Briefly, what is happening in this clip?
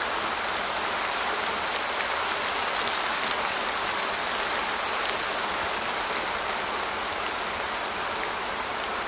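Steady hiss of water noise, rain-like, with scattered faint ticks.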